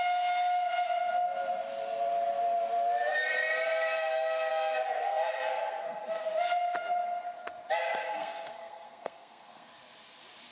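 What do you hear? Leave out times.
Narrow-gauge Mallet steam locomotive passing, a loud even rumble and clatter.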